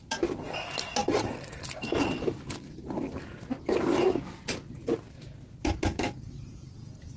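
Metal ladle stirring broth in a metal cooking pot, clinking and scraping against the pot's sides, with three sharp knocks on the pot in quick succession about five and a half seconds in.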